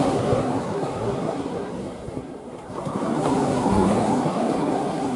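Sea surf washing onto a sandy beach, a steady rushing wash that eases about halfway through and then swells again, with wind buffeting the microphone.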